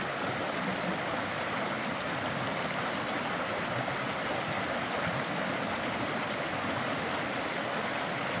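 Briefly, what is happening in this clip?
Fast mountain creek rushing and splashing over rock slabs in small white-water cascades, a steady, unbroken rush of water.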